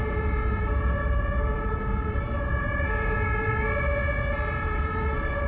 Ostviertel, Essen, Deutschland - essen, eiserne hand, fire brigade
An der Feuerwache der Berufsfeuerwehr. Der Klang des Öffnens eines Garagentors, das Starten des Einsatzwagens, Verlassen der Garagen, Abfahrt und Einschalten des Signalhorns im Wegfahren.
At the fire brigade. The sound of the opening of the garage door, the starting of the wagon machine, the departure and start of the signal horn fading away.
Projekt - Stadtklang//: Hörorte - topographic field recordings and social ambiences